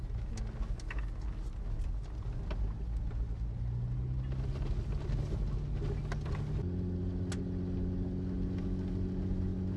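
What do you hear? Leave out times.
Toyota Land Cruiser engine and tyre noise heard from inside the cab while driving on a dirt road.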